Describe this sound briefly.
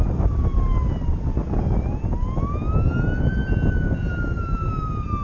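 A siren wailing.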